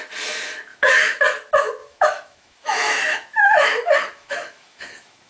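A woman sobbing: a run of short, gasping breaths and brief whimpers, broken by a couple of short pauses.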